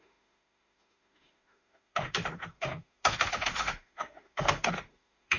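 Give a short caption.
Typing on a computer keyboard.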